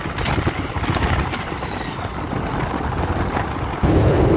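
A vehicle running along a road, with wind buffeting the microphone. The noise is a steady rumble that suddenly grows louder about four seconds in.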